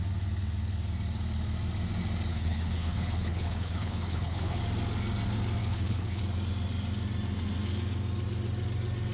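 Union Pacific diesel-electric freight locomotives passing close by, their engines running with a loud, steady deep rumble.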